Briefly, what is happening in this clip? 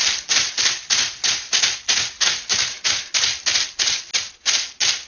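A small dog's paws pattering on a hard floor as it runs.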